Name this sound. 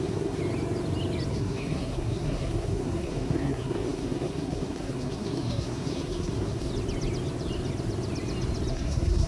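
siren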